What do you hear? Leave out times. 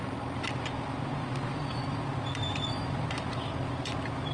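Whole chicken frying in a wok of hot oil: a steady sizzle broken by scattered sharp pops and crackles.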